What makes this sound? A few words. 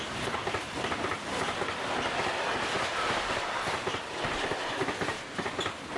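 freight train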